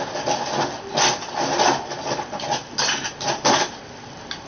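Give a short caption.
Plastic Lego bricks clicking and clattering as pieces are picked out and pressed together.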